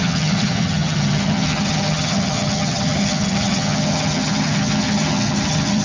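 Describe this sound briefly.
Self-propelled forage harvester running under load as it chops corn for silage: a loud, steady engine drone over a constant hiss.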